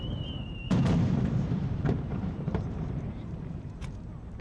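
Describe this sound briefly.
Aerial fireworks shells bursting.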